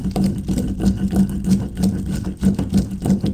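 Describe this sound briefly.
Wooden pestle grinding green chillies and garlic into a wet paste in a stone mortar: steady rubbing and scraping.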